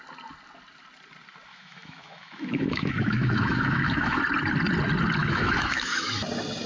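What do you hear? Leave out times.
Scuba diver breathing through a regulator underwater: long gurgling bursts of exhaled bubbles, about four breaths, each with a short hiss of inhalation between them.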